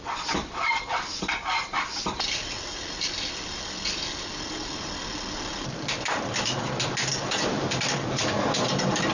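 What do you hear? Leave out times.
Bicycle workshop handling sounds.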